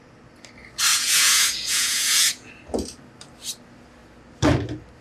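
Steam iron blasting steam into wool trousers in two hissing bursts lasting about a second and a half in all, then a light knock and a heavier thump on the wooden worktable as the pressing board is moved aside.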